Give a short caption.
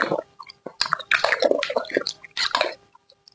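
A person eating spoonfuls of red gelatin: wet chewing and mouth noises come in about half a dozen short bursts, with brief silences between them.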